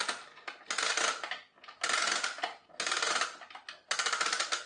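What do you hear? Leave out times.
Plastic wind-up clock kit: a few faint clicks.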